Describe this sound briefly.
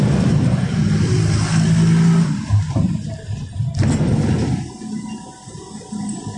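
Diesel engine of an AYCO-bodied Mercedes-Benz bus, heard from inside the passenger cabin, pulling the bus along under load.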